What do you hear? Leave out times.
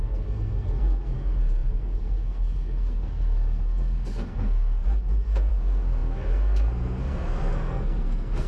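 Mercedes-Benz Unimog U 1000's six-cylinder diesel engine heard from inside the cab while driving, a heavy low rumble whose pitch rises and falls as it pulls and eases off.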